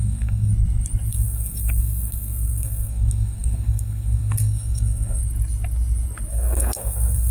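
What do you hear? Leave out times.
Knitting needles clicking and tapping against each other in light, irregular ticks as stitches are worked, over a steady low rumble.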